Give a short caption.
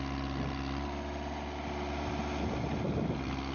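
Perkins four-cylinder diesel engine of a New Holland LB620 backhoe running steadily while the backhoe boom and bucket are worked. Its note dips and recovers several times as the hydraulics take load.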